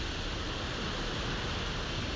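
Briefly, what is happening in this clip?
Steady rushing roar of a large waterfall. It starts a moment in, after a brief silence.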